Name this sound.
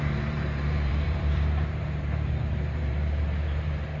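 traffic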